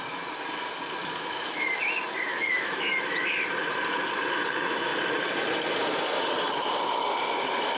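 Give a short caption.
Live-steam garden-scale Darjeeling B Class locomotive running with its train of coaches.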